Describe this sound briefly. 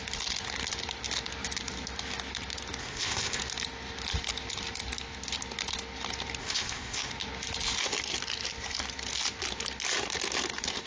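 Foil wrapper of a Magic: The Gathering collector booster pack being torn open and crinkled by hand: a dense, continuous crackling.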